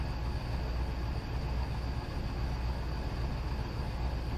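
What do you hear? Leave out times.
Inboard boat engine idling steadily, with a knock in the starboard engine that the owner takes for a rod knock, though it could just be a lifter.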